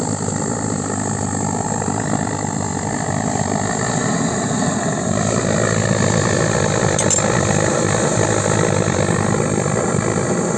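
Steady mechanical running noise, a low, even rumble that goes on without a break, its pitch shifting slightly about five and a half seconds in.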